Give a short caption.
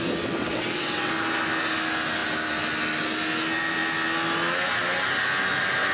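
Vintage two-stroke snowmobile engines running at speed, among them a 1974 Ski-Doo TNT 400 Free Air's fan-less air-cooled engine.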